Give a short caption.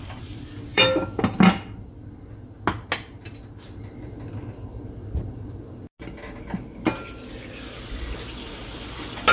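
Cherry tomatoes and a cauliflower steak simmering in a frying pan with a faint, steady sizzle. A few sharp clinks of the pan lid and kitchen utensils against the pan break in.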